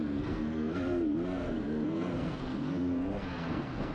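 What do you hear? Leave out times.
Enduro dirt bike engine on the throttle, its pitch rising and falling again and again as the rider opens and closes the throttle over rough trail.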